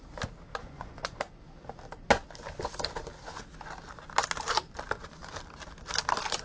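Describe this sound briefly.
A cardboard trading-card hobby box being opened and its foil-wrapped card packs pulled out and handled: crinkling and rustling of the wrappers in a few short bursts, with scattered sharp taps and clicks of cardboard and packs.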